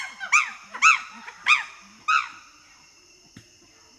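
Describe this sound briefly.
Wild chimpanzees calling: short calls and barks.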